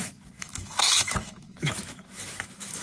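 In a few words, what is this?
zipper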